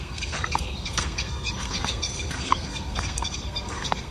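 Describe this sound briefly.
Outdoor ambience: a steady low rumble with scattered, irregular short clicks and taps and faint high chirps.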